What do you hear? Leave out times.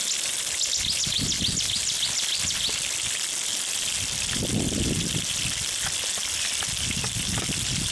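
Steady hiss of flowing water.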